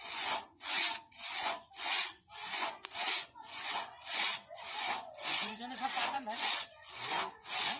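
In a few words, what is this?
crosscut saw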